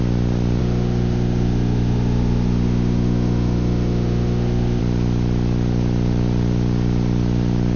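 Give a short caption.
A steady low hum with many even overtones under constant hiss, unchanging throughout.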